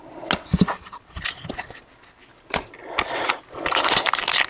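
A few light clicks of trading cards being handled, then, from about four seconds in, the crinkle and tear of a 2014 Prizm Baseball pack wrapper being ripped open.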